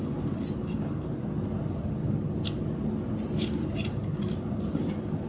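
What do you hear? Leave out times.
Small plastic pony beads clicking against each other, scattered light ticks, as cord is threaded through them and the beadwork is handled, over a steady low hum.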